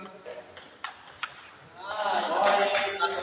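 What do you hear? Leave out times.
Table tennis ball clicking off paddles and the table in a rally, a quick series of sharp ticks, with voices talking nearby.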